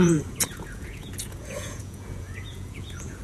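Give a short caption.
Outdoor ambience with birds chirping faintly in the background.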